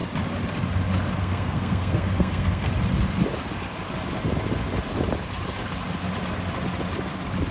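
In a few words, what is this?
combine harvester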